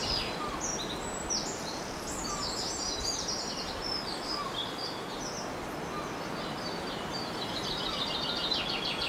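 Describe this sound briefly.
Small songbirds twittering and calling, with short rapid trills scattered throughout, over a steady background hiss.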